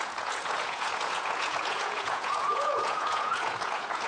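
Large audience applauding: dense, steady clapping, with a brief high cheer rising above it about two and a half seconds in. The clapping tapers off near the end.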